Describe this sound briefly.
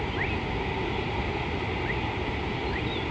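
Steady outdoor background hiss of bush and river, with a few faint, short bird chirps scattered through it.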